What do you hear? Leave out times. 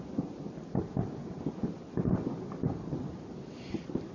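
Distant fireworks going off: an irregular string of sharp bangs, each trailing an echo.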